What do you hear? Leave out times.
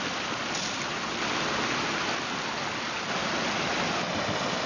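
Water rushing steadily through the gap pulled in a beaver dam.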